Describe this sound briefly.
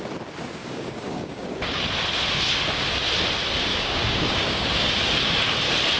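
Water rushing and spraying along the hull of an IMOCA 60 racing yacht under sail, with wind buffeting the microphone.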